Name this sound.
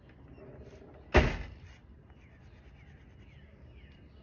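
door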